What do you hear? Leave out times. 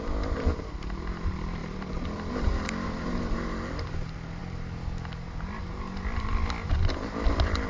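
Dirt bike engine running hard under the rider, its revs rising and falling constantly over rough trail.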